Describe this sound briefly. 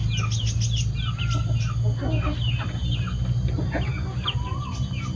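A flock of young crossbred village chickens and turkey poults calling: many short high peeps and chirps overlapping, with some wavering, warbling calls, over a steady low hum.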